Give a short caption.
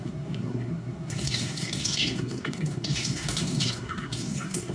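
Water splashing in uneven spurts from the spigot of a crock water cooler into a glass dish below as a cat paws the tap open.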